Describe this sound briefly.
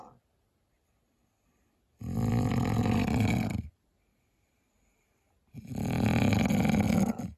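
Very loud snoring from a person asleep in a cramped car.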